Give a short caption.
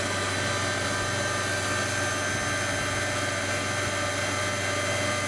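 Pro Light benchtop CNC mill cutting a block of machinable wax: a steady machine whine from the spindle and axis drives, made of several tones that shift in pitch a few times as the cut moves along.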